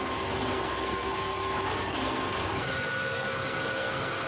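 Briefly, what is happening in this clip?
Steady roar of a forge furnace's air blower.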